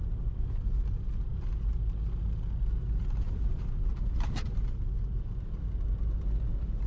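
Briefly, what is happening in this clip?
4x4 vehicle driving on a rough unpaved logging road: a loud, steady low rumble of engine and tyres, with knocks and rattles now and then from the rough surface.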